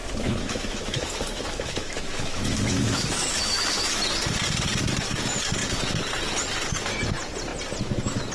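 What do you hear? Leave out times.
Horse hooves clip-clopping as a horse-drawn carriage moves along, irregular knocks over a low noisy bed.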